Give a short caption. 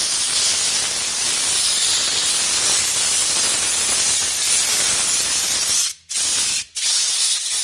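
Compressed-air blowgun on a shop air hose blasting with a loud, steady hiss. It cuts off abruptly several times as the trigger is let go.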